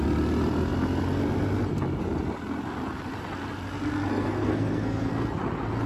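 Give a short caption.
2020 Honda CRF110F pit bike's single-cylinder four-stroke engine, heard from the rider's seat, accelerating through the gears: its pitch climbs in steps and drops back at each shift.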